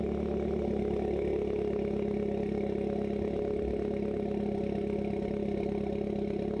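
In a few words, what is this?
car exhaust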